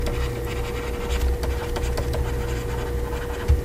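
Stylus writing on a tablet screen: faint, irregular little taps and scratches of pen strokes, over a steady low electrical hum.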